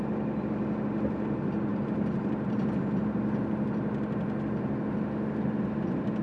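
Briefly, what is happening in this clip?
Engine of an open off-road vehicle running steadily under way, heard from on board as a constant drone, with light rattles and clicks from the bouncing vehicle.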